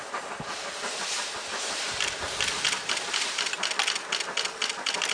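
Camera shutters firing in rapid bursts: a dense run of sharp clicks, several a second, thickening from about one and a half seconds in.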